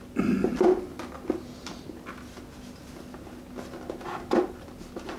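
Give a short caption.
Replica Cobra Commander helmet with a mirrored visor being handled and worked down onto the head: scattered clicks and knocks of the hard shell.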